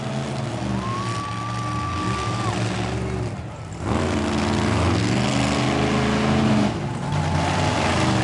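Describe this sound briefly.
Monster truck engines revving hard: a heavy engine drone that rises and falls through the first part, including a truck spinning donuts.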